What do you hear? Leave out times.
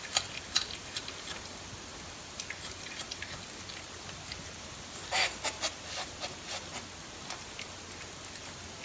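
Domestic cat eating a mouse it has caught.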